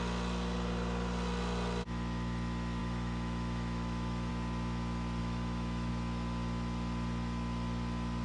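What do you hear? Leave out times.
Scraping and knocking as a dirty ATV is dragged and rolled across a concrete shop floor.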